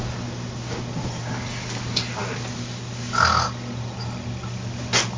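Crow cawing played as a phone ringtone: a few short harsh caws, the loudest about three and a half seconds in, over a steady low hum.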